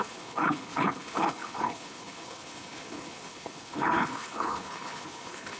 Soundscapes > Nature
Yak grunts
16/08/2025 - Alay Mountains, Kyrgyzstan Yaks grunting near Jiptik Pass in Kyrgyzstan. Recording fast forwards in the middle - silence too long Zoom H2N
mountains, yak, kyrgyzstan